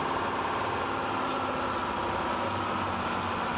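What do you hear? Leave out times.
Small narrow-gauge diesel switcher locomotive running.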